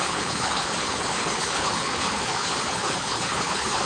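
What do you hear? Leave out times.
Steady rain falling: an even, unbroken hiss that does not change.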